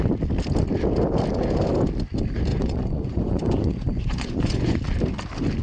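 Mountain bike rolling fast down a rocky, loose-stone trail: tyres crunching and clattering over stones, the bike rattling over the rough ground, with wind buffeting the microphone. It gets louder at the start and stays loud.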